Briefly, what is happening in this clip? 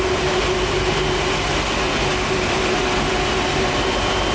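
Steady drone of a dog food production line's machinery running: one constant hum over an even rushing noise, with no change in level.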